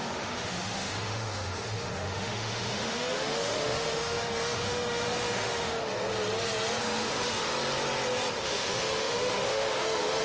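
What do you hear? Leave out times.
Demolition derby cars' engines running hard and revving.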